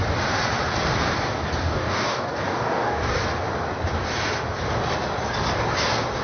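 Union Pacific intermodal train's double-stack well cars rolling past: a steady rumble and rattle of steel wheels on rail, with a high-pitched hiss of wheel noise that swells and fades about once a second.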